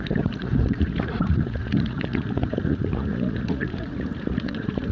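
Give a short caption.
Muffled underwater sound from a submerged camera: low water sloshing and bubbling, peppered with many small clicks.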